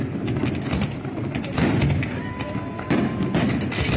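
Aerial fireworks shells bursting in a rapid series of loud bangs, with crackling strikes between the big reports.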